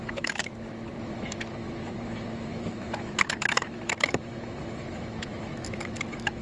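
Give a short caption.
Vehicle engine droning steadily heard from inside the cab while driving.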